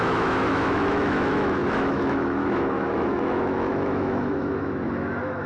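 Vintage flat-track racing motorcycle engines, a 1966 Harley-Davidson KR and a 1941 Indian, running hard as the bikes race around the dirt oval: a loud, steady engine sound that drops off a little near the end.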